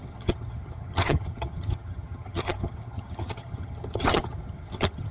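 Footsteps crunching in snow, about eight irregular crunches, with the crinkle of plastic wood-pellet bags being lifted off a pile.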